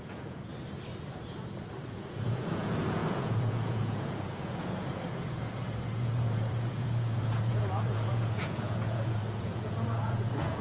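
An Isuzu Rodeo SUV's engine running with a steady low hum, with street traffic around it. The hum cuts off near the end as the engine is switched off, followed by a couple of sharp clicks as the car door is unlatched and opened.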